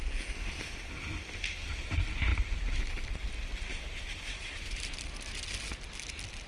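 Snowboard sliding over snow with a steady hiss, and wind buffeting the action camera's microphone; one sharp knock a little under two and a half seconds in.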